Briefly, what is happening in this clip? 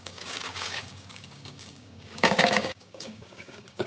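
Metal parts clinking and knocking as they are handled by hand under a car: irregular sharp clinks, knocks and scrapes.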